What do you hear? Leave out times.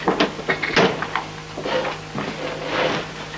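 Light footsteps crossing a floor.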